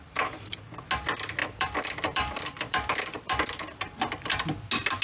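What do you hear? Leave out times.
Hand socket ratchet clicking in rapid runs with short pauses, as a long extension turns the nut on the lower shock-absorber mount of a C4 Corvette's front suspension to take the shock loose.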